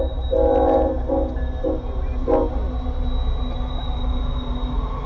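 Diesel locomotive air horn sounding a chord in several blasts for the grade crossing: a long blast, then two short ones, falling silent about halfway through. After that comes the steady rumble of the locomotives and loaded coal hoppers rolling past close by.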